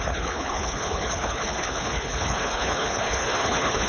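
Artificial rain from a film-set rain rig pouring down steadily onto the set floor, a dense hiss with a low rumble underneath, cutting in abruptly at the start.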